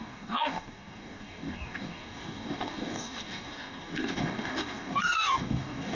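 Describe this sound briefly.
Six-week-old Old English Sheepdog puppies giving short, high-pitched yips and squeaky barks in little runs.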